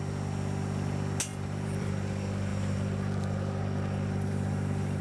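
Weedoo workboat's engine idling steadily while its hydraulic front-end loader sits still, with a single sharp click about a second in.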